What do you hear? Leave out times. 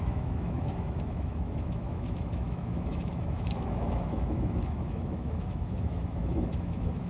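Cabin running noise of a JR 113 series electric train at speed: a steady low rumble of wheels on rail and motors.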